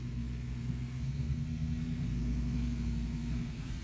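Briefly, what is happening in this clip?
Car engine hum and road noise from a moving car, heard from inside.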